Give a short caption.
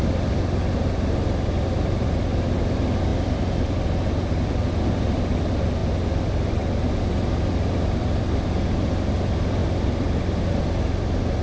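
Robinson R22 helicopter's piston engine and rotor running steadily in flight, heard inside the cabin: an even, unbroken noise with a strong low hum.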